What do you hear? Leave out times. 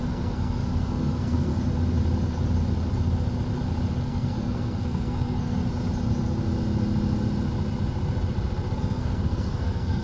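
Semi truck's diesel engine running with a steady low rumble as the tractor-trailer pulls slowly past.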